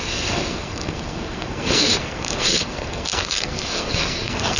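A person's faint, short breaths, three in quick succession starting a little past one and a half seconds in, with a small click near the end.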